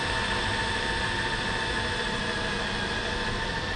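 Cordless electric drill running at a steady speed with a steady whine as it bores a hole through a quarter-inch mahogany board.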